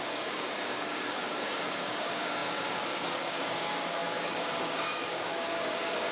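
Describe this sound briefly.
Wood-Mizer LT70 band sawmill's blade cutting lengthwise through a log.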